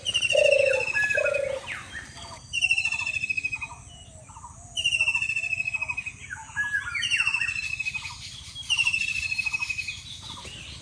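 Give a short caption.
Birds singing.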